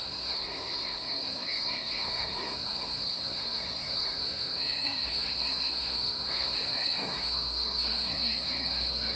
Frogs chirping, Cicada sounds, Birds singing.
Zoom H2n MS+XY